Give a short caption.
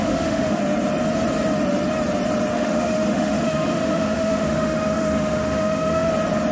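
FPV racing drone's brushless motors and propellers whining at a fairly steady pitch that wavers slightly, heard up close from the camera mounted on the drone, over a constant rush of air.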